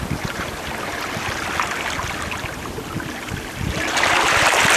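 Shallow sea water lapping gently, with a louder wash of a small wave coming in about four seconds in.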